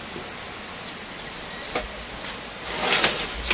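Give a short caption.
Short rustles, scrapes and clicks of a bonsai tree and its rock being handled and shifted on a work table.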